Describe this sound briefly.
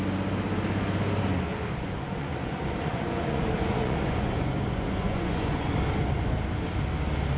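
Dennis Dragon double-deck bus driving, heard from inside the lower-deck saloon: a steady engine and road drone whose low engine note steps up and down several times.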